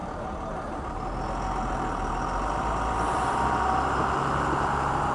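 Motor vehicle engine running steadily under a haze of road and wind noise, growing slightly louder after about a second.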